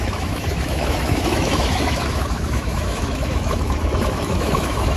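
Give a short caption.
Sea water washing and lapping against shoreline rocks.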